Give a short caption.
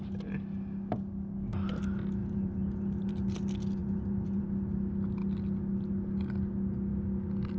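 Steady motor hum, one unchanging pitch throughout.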